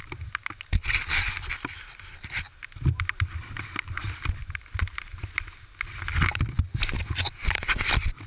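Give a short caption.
Dirt bike ridden slowly over a wet, rocky trail, heard from a helmet-mounted camera: an uneven low rumble with many sharp knocks from the bumps, and a few louder surges of hiss.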